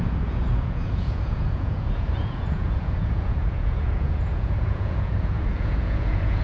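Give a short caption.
Outdoor ambience: a steady, fluctuating low rumble with a faint hiss above it.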